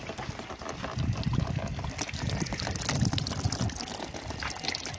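Sugar beet juice trickling in a thin stream from a cloth-wrapped press into a plastic basin of froth, with many small splashes. A low rumble runs under it from about a second in until about four seconds in.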